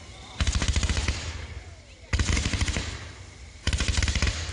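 Consumer firework cake going off in three quick volleys, each a rapid rattle of about a dozen sharp bangs lasting under a second, about half a second in, near the middle, and near the end.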